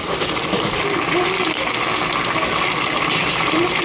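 Pot of galunggong adobo boiling: the vinegar-and-soy braising liquid bubbling steadily, with two sharp pops, one a little over one and a half seconds in and one near the end.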